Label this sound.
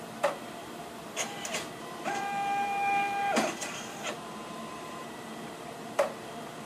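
autosampler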